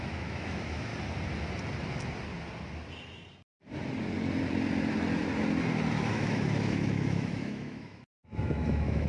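Street traffic noise, a steady rumble of passing vehicles that swells in the middle, cutting out to silence twice for a moment.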